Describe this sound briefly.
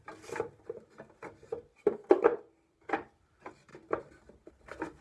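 Wooden beehive frames knocking and clattering as they are handled in a wooden medium hive body: a run of short, irregular knocks.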